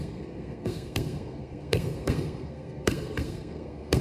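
One-two punch combinations landing on boxing focus mitts: sharp smacks in quick pairs about once a second, three pairs with another hit starting near the end.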